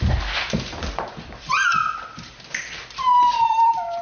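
Pit bull-type dog whining during rough play: a short rising whine about two seconds in, then a longer whine that slowly drops in pitch near the end. Bumps and scuffles on the floor come at the start.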